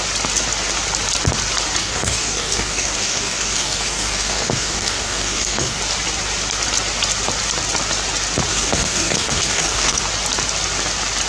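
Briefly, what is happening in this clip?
Steady hiss of forest ambience with irregular ticks and taps scattered throughout, like drops falling on leaves.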